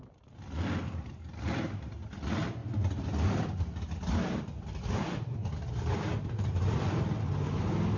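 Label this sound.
car engine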